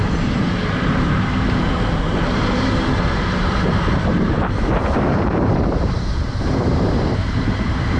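An off-road vehicle's engine running steadily while the vehicle is recovered from a river, with wind rumbling on the microphone.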